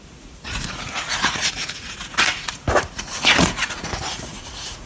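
A paper page of a picture book being turned: quiet rustling that starts just under a second in, with a few sharp crackles of the page in the middle.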